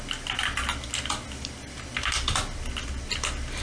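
Typing on a computer keyboard: a run of quick, irregular, fairly faint keystrokes.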